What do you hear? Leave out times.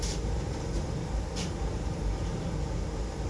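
Moscow monorail train heard from inside the car, running with a low rumble and a steady hum as it slows into a station.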